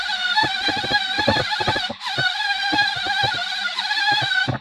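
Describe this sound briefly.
Makita belt sander running and sanding a wooden board, a steady high whine with scattered low knocks.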